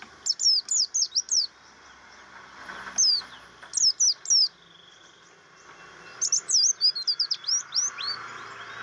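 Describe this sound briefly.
Pleci buxtomi white-eye singing.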